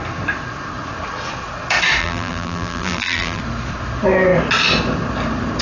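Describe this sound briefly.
Sharp, scattered taps and clinks as a whole coconut knocks against the rim of a glass while it is held upside down to drain through holes punched in its eyes.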